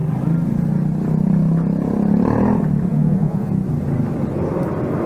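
A motor vehicle's engine running steadily close by, a low hum that swells a little about halfway through.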